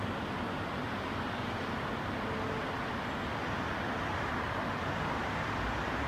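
Steady hum of city traffic, an even wash of noise with no single vehicle standing out.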